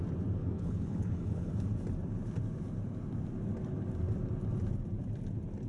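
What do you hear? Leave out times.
Steady engine and road noise of a moving vehicle heard from inside its cab, a continuous low rumble from the tyres and drivetrain while cruising.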